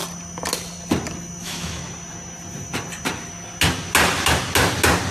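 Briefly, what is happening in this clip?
Sharp metallic clicks and knocks from steel ridge capping being handled and pressed into place by hand on a corrugated roof.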